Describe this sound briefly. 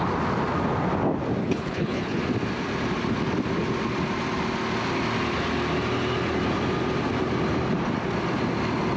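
Racing kart's engine running at speed on a lap, heard from on board over a steady noisy rush.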